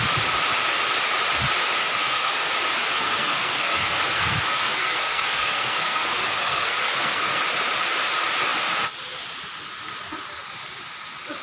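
Waterfall cascading down a rock face into a pool: a steady rush of falling water that cuts off abruptly about nine seconds in, leaving quieter outdoor background with one brief soft knock near the end.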